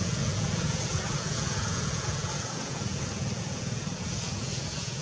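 Steady outdoor background noise: a low rumble with a fainter high hiss above it, easing slightly in the second half.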